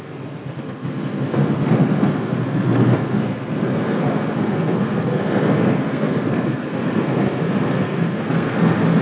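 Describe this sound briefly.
Engines of a twin-engine B-25 Mitchell bomber running loud and rough as it comes in low, a coarse rumbling drone over a steady low hum.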